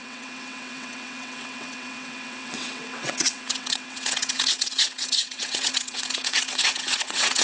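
A shiny foil trading-card pack wrapper being torn open and crinkled by hand, a dense, irregular crackle starting about three seconds in. Before that there is only a faint steady hum.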